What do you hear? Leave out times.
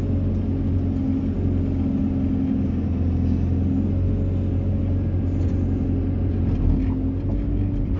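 Wheeled excavator's diesel engine running steadily under hydraulic load while the bucket digs a trench.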